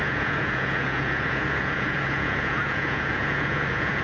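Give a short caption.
Helicopter in flight heard from inside the cabin: a loud, steady drone of engine and rotors, with a constant low hum under a constant high whine.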